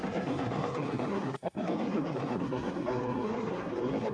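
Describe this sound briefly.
Factory processing machinery running, a loud steady mechanical din with a low hum.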